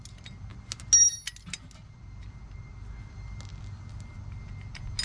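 Steel bearing puller and socket clinking and ringing as they are handled and loosened: one loud ringing clink about a second in, a few light clicks, and two more ringing clinks near the end, over a low steady rumble.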